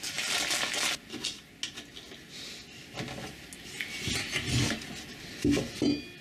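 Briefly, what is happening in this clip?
Hard 3D-printed PLA parts and small wooden blocks being handled and set down on a bench: irregular knocks and clatters with scraping and sliding in between.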